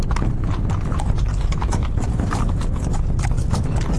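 Hooves of several ridden horses clip-clopping in a dense, irregular patter over a low steady rumble.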